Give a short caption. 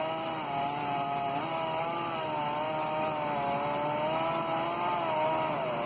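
Chainsaw cutting into a tree trunk, its engine pitch wavering up and down as the chain bites and eases in the wood.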